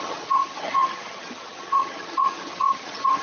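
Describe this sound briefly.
Yellow-rumped tinkerbird singing.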